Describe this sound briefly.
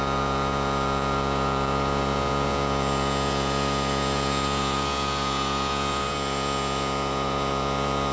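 Petrol-powered rope ascender's small engine running at a steady high speed as it hauls a climber up the rope.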